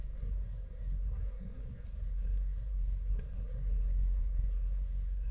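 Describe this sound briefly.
Steady low rumble from the fishing boat on the water.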